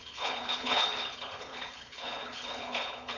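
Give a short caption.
Harbor Freight hand-cranked tubing roller rolling a 1.5-inch chrome-moly steel tube between its steel rollers.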